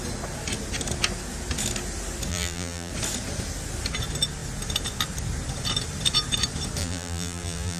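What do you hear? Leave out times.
Hand ratchet wrench clicking in short, irregular runs and small steel parts clinking as bolts are run in by hand, over a steady low workshop hum.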